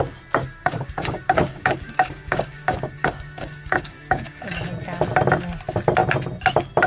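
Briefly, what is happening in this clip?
Wooden pestle pounding ingredients in a mortar.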